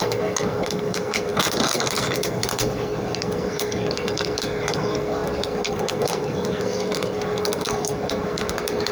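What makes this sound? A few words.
plastic wrapper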